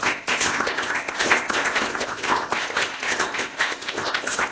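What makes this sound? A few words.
applause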